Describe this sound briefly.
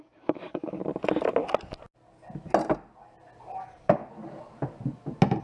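Kitchen handling noises: a wooden cutting board, knife and bowls being picked up and set down on a countertop, giving a scattered series of sharp knocks and clacks.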